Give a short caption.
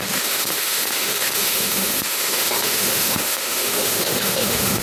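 Food sizzling in hot oil in a wok while a metal ladle scrapes and knocks against the pan, stir-frying vegetables.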